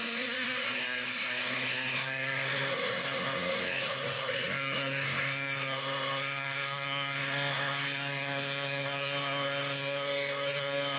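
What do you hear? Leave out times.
Mills .75 model diesel engine, a tiny single-cylinder two-stroke compression-ignition engine, being hand-started.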